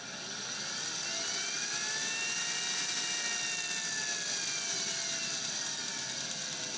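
Kingtech K-180 model jet turbine being spun up by its starter during the ignition phase of a diesel start, a rising whine. The pitch climbs for about three seconds, then sags back a little as the rotor slows.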